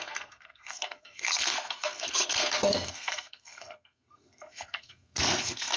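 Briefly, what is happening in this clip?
Hard plastic clicking and rattling from a toy Lee-Enfield No.1 Mk III rifle's bolt action being handled and worked.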